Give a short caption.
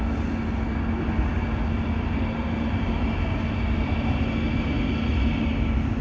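Low rumble of an electric subway train approaching the station, slowly growing louder.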